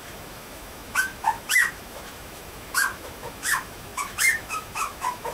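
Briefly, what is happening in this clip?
Young puppies, just starting to walk, making many short, high squeaks and whimpers in quick, irregular runs.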